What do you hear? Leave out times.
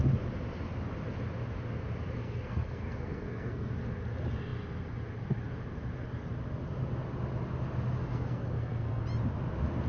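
Steady low engine drone, like a motorboat running on the water, swelling and easing, with a few dull thumps against the kayak hull.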